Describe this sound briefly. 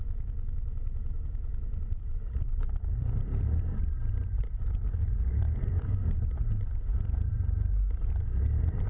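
Quad bike (ATV) engine running while riding, its pitch rising and falling with the throttle over a constant deep rumble.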